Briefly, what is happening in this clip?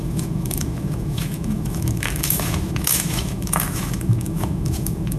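Thick slime being stretched, squeezed and pressed by hand, giving off scattered sticky crackles and pops.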